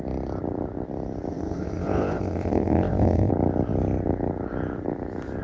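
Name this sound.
cat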